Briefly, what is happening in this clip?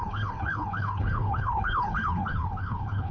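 Police car siren, first wailing in slow falling and rising sweeps.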